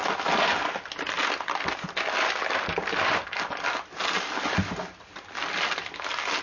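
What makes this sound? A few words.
packing paper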